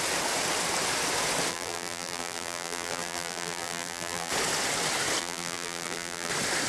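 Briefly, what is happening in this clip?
Shallow woodland stream cascading down a series of mossy rock steps: a steady rush of running water.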